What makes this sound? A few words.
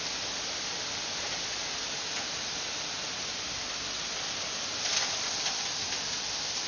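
rain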